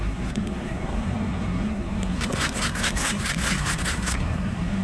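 A steady low engine hum, as of a vehicle running nearby. About two and a half seconds in comes a quick run of crackling clicks lasting about a second and a half.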